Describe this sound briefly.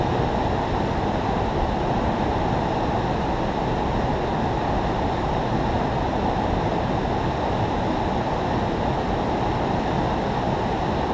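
Steady rush of water pouring through a river spillway.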